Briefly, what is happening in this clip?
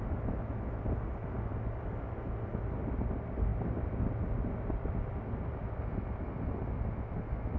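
Yamaha NMAX scooter's single-cylinder four-stroke engine and CVT droning at highway speed, heard from the rider's seat with steady wind rush and road noise.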